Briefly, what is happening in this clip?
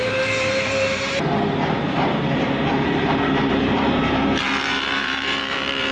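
A wood thickness planer running as boards are fed through it: a steady motor hum under the noisy rasp of the cutter head taking wood off.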